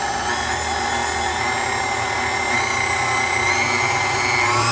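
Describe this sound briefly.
Electric stand mixer running steadily at medium speed, its motor and gearing giving a whine over a low hum as it works a wet, sticky challah dough.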